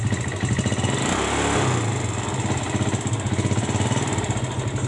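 Yamaha Vega ZR's small four-stroke single-cylinder engine idling with a rough, knocking noise from the front of the engine; the note briefly rises about a second in. The mechanic suspects a piston that has grown too loose, or a camshaft with play at its right-hand end, which runs without a bearing.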